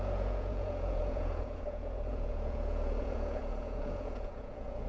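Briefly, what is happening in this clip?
BMW R1250 GS boxer-twin engine running as the motorcycle pulls away from a standstill and rides at low town speed.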